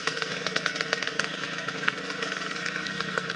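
Husqvarna FX 350 dirt bike's single-cylinder four-stroke engine running at a steady moderate speed, a rapid even firing note.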